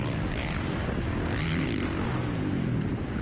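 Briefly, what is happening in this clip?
450cc four-stroke motocross bike engine heard from on board, revving hard and dropping off over and over as the rider works the throttle through jumps and turns.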